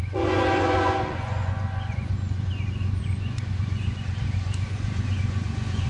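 Diesel freight locomotive's air horn sounding one blast about a second long, shortly after the start, over the steady low rumble of the approaching train.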